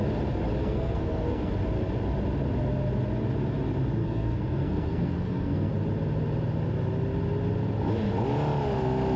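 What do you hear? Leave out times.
Honda CBR600RR inline-four engine heard onboard at pit-lane speed, its pitch rising and falling gently with the throttle and gear changes.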